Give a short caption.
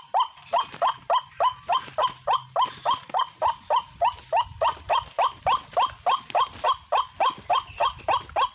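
White-breasted waterhens calling.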